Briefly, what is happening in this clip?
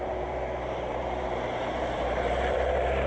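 A motor vehicle passing by.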